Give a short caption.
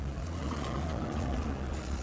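City street traffic on a wet road: a steady low engine hum, with cars swelling and fading as they pass.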